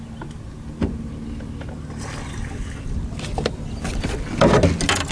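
Knocks and rustling handling noise on a boat deck: a single knock early, then a jumble of knocks and rubbing that is loudest about four and a half seconds in, over a low steady hum.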